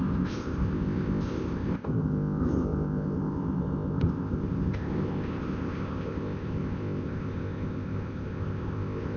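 Steady low rumble of a Boeing 787-9 with Rolls-Royce Trent 1000 engines during pushback, muffled through glass, with a brief dropout about one and a half seconds in.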